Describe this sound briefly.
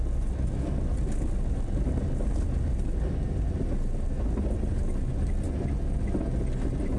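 Steady low rumble of a vehicle driving along a road, with a few short clicks and knocks.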